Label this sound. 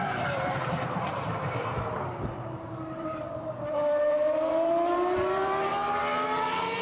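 race car engine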